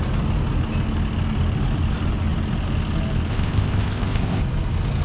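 John Deere farm tractor's diesel engine running steadily, a low, even hum with no revving.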